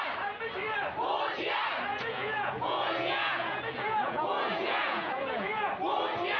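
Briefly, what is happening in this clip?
Crowd of football supporters in the stand, many voices shouting together.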